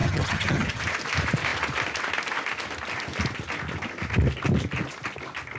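Audience applauding, dense at first and thinning out over the last few seconds. A couple of low thumps about four and a half seconds in.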